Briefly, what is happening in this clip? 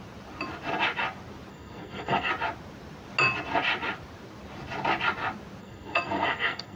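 Kitchen knife slicing a tomato.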